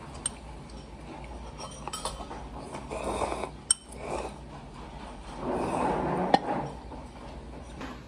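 Cutlery and dishes clinking during a meal: a few separate sharp clinks spread out, with softer handling sounds between them.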